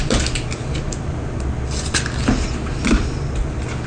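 Trading cards being handled and slid through the fingers, giving faint rustles and a few soft clicks; the loudest click comes about three seconds in.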